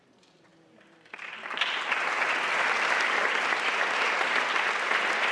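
Audience applauding: a few scattered claps about a second in, quickly swelling into full, steady applause.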